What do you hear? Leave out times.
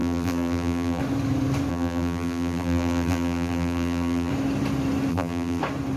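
SANY SY135C crawler excavator's diesel engine running at a steady drone as it digs, with scattered knocks as it works the dirt.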